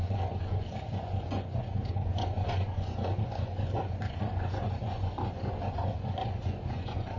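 Fishing boat's engine running steadily, under water splashing and spraying along the hull and scattered sharp knocks and slaps of skipjack tuna being flung aboard onto the deck.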